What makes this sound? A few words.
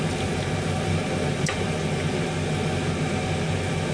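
kitchen cooking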